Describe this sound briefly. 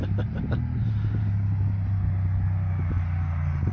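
A motor vehicle engine running with a steady low hum that shifts pitch in steps.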